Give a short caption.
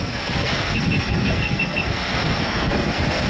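Surf washing onto a beach with wind gusting on the microphone.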